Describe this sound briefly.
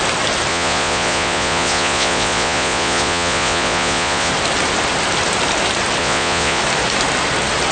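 Steady rainfall: an even hiss with scattered sharper hits of single drops.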